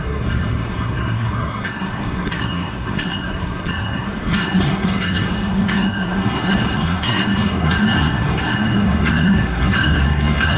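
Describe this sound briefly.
Diesel locomotives of an approaching BNSF coal train, led by a GE ES44C4, rumbling steadily and growing louder as the train draws near.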